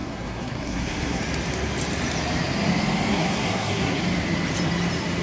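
City road traffic around a square, with one heavy vehicle's engine hum swelling about half a second in and easing off near the end.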